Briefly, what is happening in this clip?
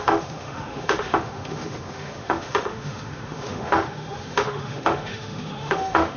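Wooden spatula stirring a thick curry in a non-stick frying pan, knocking and scraping against the pan at irregular moments, over a low sizzle of the cooking gravy.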